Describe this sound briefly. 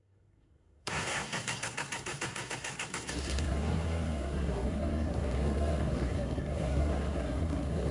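A few light metallic clinks.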